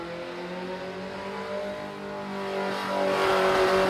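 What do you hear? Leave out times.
Loud race-car engines accelerating and passing in several cut-together clips.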